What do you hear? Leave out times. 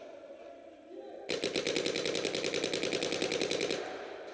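Paintball marker firing close by in rapid strings.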